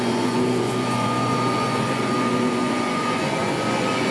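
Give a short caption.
1981 Kirby Heritage 1 upright vacuum cleaner running on carpet as it is pushed back and forth: a steady high whine over a loud rushing noise.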